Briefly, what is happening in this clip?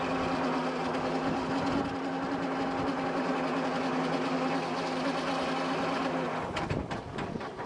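Electric-converted David Brown 880 tractor driving along.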